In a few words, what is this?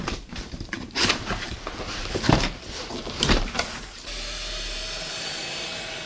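vacuum cleaner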